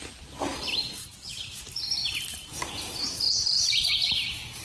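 Songbirds singing in the background: phrases of quick, high, repeated chirps, loudest about three and a half to four seconds in.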